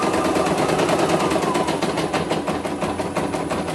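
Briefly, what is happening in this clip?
CNY E900 computerised embroidery machine stitching a design: a fast, steady clatter of needle strokes.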